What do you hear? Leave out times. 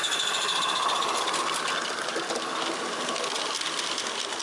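Small live-steam garden-railway locomotive in 16mm scale chuffing fast as it hauls its coaches past, the exhaust beats and wheel clicks running together as a rapid ticking patter.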